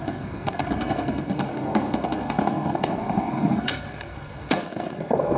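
Skateboard sounds: scattered clicks and knocks over a low rumble, with a single sharp crack about four and a half seconds in, followed by a steadier rumble and another crack near the end.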